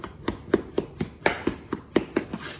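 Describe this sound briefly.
A metal spoon stirring a thick sauce of ketchup, brown sugar and dry mustard in a bowl.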